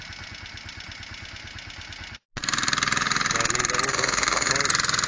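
A small engine idling with a steady, even chug. After a sudden cut about two seconds in, a louder running noise continues with voices in it.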